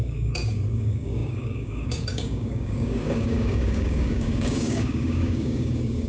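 A metal spoon clicking a few times against a plate and scraping up rice while eating, over a steady low rumble.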